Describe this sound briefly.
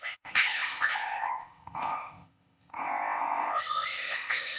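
A pet animal crying out again and again: a run of short cries whose pitch bends and wavers.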